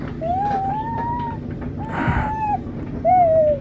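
A six-month-old baby vocalizing: three drawn-out high calls, each rising then falling in pitch, with a short breathy burst during the middle one.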